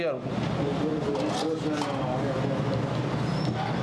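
A man talking, over a steady low background hum.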